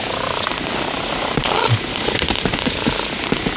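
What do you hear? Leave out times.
A ginger-and-white domestic cat purring faintly close to the microphone while being petted, with scattered soft clicks and a brief rustle of fur against the hand.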